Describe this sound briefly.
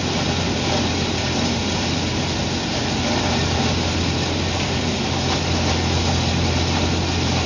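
Grinder-mixer grinding ear corn (cob corn) fed in by its conveyor.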